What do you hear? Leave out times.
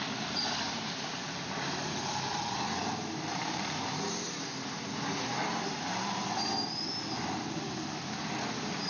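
Off-road rock buggies' engines running and revving as they crawl through a muddy, rocky creek bed, the engine note rising and falling.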